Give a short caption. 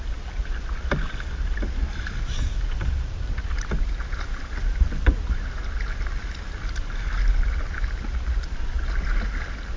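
Canoe being paddled: paddle blades dipping and splashing in the water.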